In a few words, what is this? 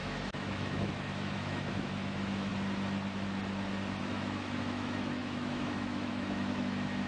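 car wash dryer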